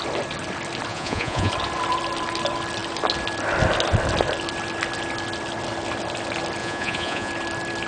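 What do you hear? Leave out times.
Steady rain falling and dripping, with a faint steady hum underneath.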